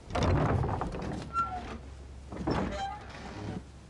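Wooden lattice double doors being pushed open: two scraping sounds of about a second each with faint squeaks, the first the louder.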